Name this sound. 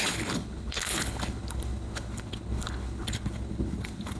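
slime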